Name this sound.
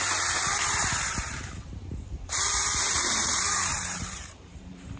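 chainsaw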